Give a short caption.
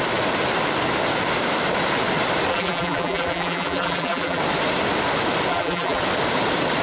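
Shallow mountain river rushing over and between boulders in white-water rapids: a steady, full rush of water.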